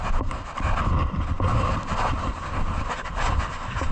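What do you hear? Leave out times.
Footsteps on paving stones, regular and paced, with wind rumbling on the microphone.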